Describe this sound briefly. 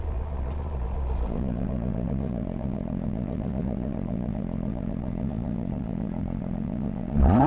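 Nissan GT-R R35's twin-turbo 3.8-litre V6 idling steadily through an Armytrix cat-back exhaust.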